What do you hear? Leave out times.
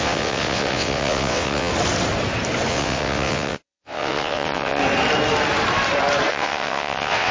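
A crowd of spectators shouting and cheering, many voices at once with no clear words.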